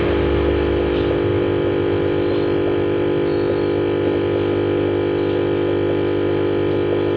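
Steady hum of a running aquarium pump, holding one even, unchanging tone.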